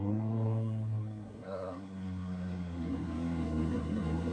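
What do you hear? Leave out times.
Heavy diesel truck engine with a modified exhaust, running under throttle as the truck approaches.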